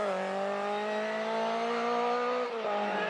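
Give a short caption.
Rally cars, among them Lada saloons, passing one after another at full throttle, their engines revving hard through the gears.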